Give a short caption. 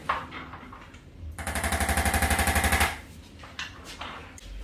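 Corded electric chiropractic adjusting instrument (an ArthroStim) firing rapid, even percussive taps into a patient's upper back.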